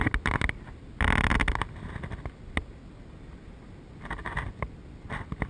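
Bursts of close scraping and clicking as the canoe brushes bankside twigs and brush, loudest in a half-second rasp about a second in, with a single sharp click near the middle.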